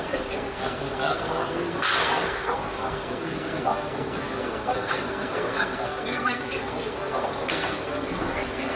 25.05.2009 22:00 kiosk, fußgänger, kleine hunde
empty street, pedestrians passing by, little dogs fighting